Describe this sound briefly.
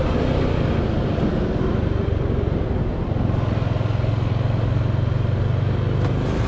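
Yamaha Sniper 155 VVA's single-cylinder engine idling steadily.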